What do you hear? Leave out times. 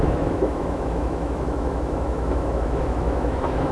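A steady, low mechanical rumble with no single event standing out.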